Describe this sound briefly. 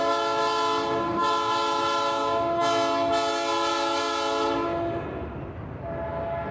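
Diesel locomotive air horn sounding a chord in long blasts as the train passes close by.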